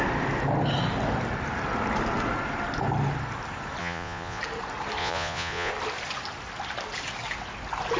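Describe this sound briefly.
Water splashing and sloshing as a person wades through a shallow river and rummages with her hands under the surface, over the steady trickle of the flowing stream, with a few dull thumps.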